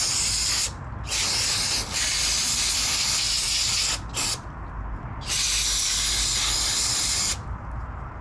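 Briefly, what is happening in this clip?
Aerosol can of brake cleaner hissing out through a straw onto a lawn mower carburetor in several long bursts with short pauses between, washing grime off the outside of the carburetor.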